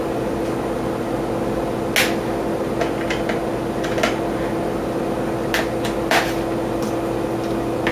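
Scattered sharp clicks and taps of cable plugs being handled and plugged into a Raspberry Pi, about five in all, the loudest about two and six seconds in, over a steady low hum.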